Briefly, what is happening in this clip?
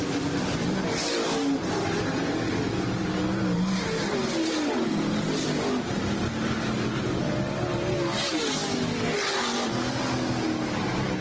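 Several dirt-track race car engines running hard as they lap the oval, their pitch rising and falling through the turns, with a louder rush each time a car passes close.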